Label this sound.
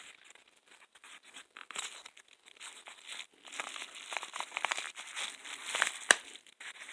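envelope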